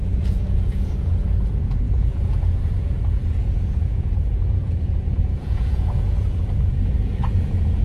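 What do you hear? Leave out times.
Car driving slowly, heard from inside the cabin: a steady low engine and road rumble.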